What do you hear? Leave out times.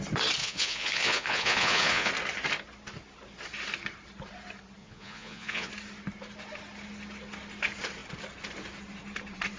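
Sheets of kraft paper and a wooden strip handled on a workbench.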